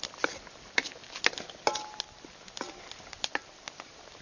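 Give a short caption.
Wooden spatula stirring chicken liver in a metal wok of simmering broth, giving irregular sharp knocks and scrapes against the pan, some ringing briefly.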